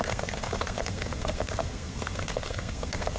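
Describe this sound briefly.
Silenced Leopold FC660C Topre keyboard typed on continuously: quiet, dampened keystrokes from its rubber-dome switches with 45 g domes, purple sliders and lubed stabilizers, with faint room hiss underneath.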